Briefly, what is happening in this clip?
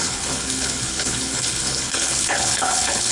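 Shallots, curry leaves, garlic, ginger and chillies sizzling in hot oil in a frying pan.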